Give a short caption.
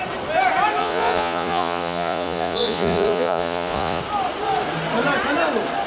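Several voices of footballers shouting and calling to one another across the pitch, over the noise of steady rain falling.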